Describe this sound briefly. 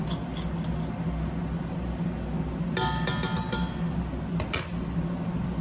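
Metal potato masher tapping and clinking against a metal mixing bowl while mashing bananas. There are scattered light taps.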